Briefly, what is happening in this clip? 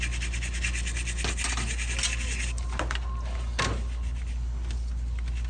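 Small brush scrubbing the solder side of a power-supply circuit board, with a few sharp clicks and knocks as the board is handled, over a steady low electrical hum.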